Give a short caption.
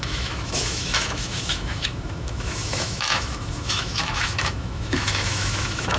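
Pages of a large coloring book being turned by hand: soft paper rustles and scrapes as the sheets slide over each other.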